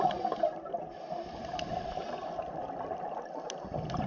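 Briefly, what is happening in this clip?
Underwater sound picked up by a submerged camera.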